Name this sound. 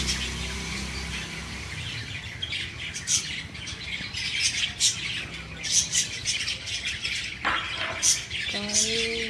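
bird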